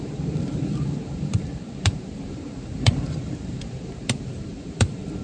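Kitchen knife point jabbing into the hard, spiky husk of a frozen durian: six sharp knocks at uneven intervals, about one a second.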